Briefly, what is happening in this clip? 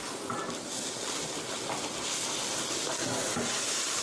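Rice vermicelli, shrimp and water mimosa sizzling in a hot wok as a spatula tosses and scrapes through them, with frequent light clicks of the spatula against the pan.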